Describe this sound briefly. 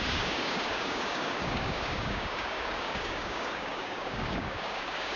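River rapids rushing and splashing around a whitewater kayak, with wind buffeting the microphone.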